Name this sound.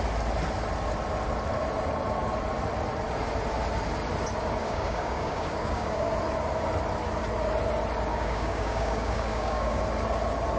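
outboard motor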